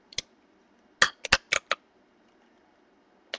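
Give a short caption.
An aluminium soda can being crushed by hand, its thin walls crinkling and popping in about four bursts of sharp crackles with short pauses between them.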